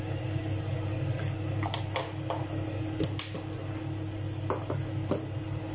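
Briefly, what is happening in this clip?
A steady low mechanical hum runs under the kitchen sounds.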